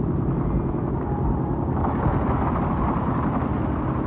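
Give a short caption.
Steady low rumble of a running motor, mixed with wind buffeting the microphone.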